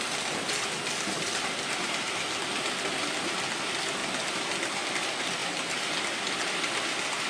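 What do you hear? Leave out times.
H0-scale model train, a diesel locomotive hauling a long rake of refrigerator wagons, rolling along the track with a steady, dense rattle of small wheels on rail.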